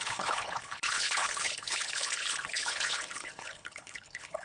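Water splashing and dripping in a stainless steel basin as hands wash a slab of raw meat, rubbing it and lifting it out of the water. The splashing stops suddenly near the end.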